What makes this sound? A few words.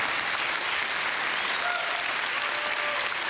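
crowd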